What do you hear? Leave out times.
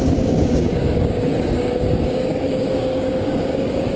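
Rental go-kart heard from a camera mounted on the kart: its motor runs with a steady tone that rises and falls gently in pitch with speed through the corners, over a heavy rumble of vibration and track noise.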